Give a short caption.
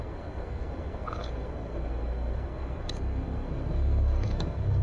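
A metal spoon and fork clinking and scraping against a ceramic plate as they cut into a giant bakso meatball in wet sauce, with scattered sharp clicks.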